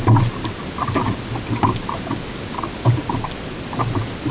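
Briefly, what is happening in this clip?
Small waves lapping and slapping against the hull of a drifting small boat with its engine off. It is a low, irregular patter of soft knocks and splashes.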